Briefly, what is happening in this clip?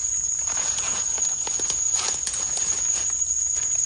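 A steady, high-pitched drone of forest insects runs throughout.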